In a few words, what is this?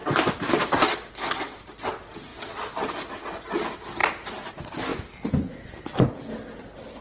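rustling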